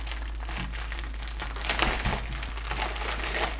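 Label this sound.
plastic wrap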